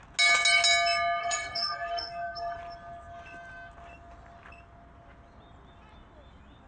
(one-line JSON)
{"title": "Maribor, Piramida - bell", "date": "2012-05-27 12:25:00", "description": "at Piramida, the little chapel on top of the hill, people frequently ring the bell when they arrive.", "latitude": "46.57", "longitude": "15.65", "altitude": "373", "timezone": "Europe/Ljubljana"}